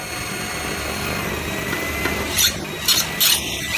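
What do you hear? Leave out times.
Handheld power drill running in spells at changing speed as it fixes a roofing tile to the steel roof battens, with a few sharp clicks and knocks.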